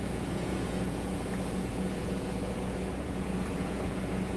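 Hydraulic excavator's diesel engine running steadily with a low hum while the machine swings and dumps a bucket of soil.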